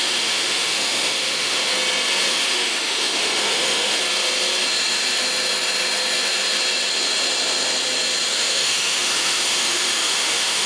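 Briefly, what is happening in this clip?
Homemade belt grinder running under load, its abrasive belt grinding metal with a dense, even hiss over the steady hum of its electric motor.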